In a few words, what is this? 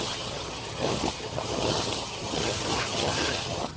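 footsteps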